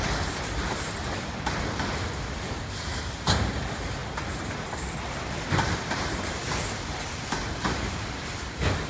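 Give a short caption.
Freight train of autorack cars rolling past: a steady rumble of steel wheels on rail, broken by a few sharp knocks.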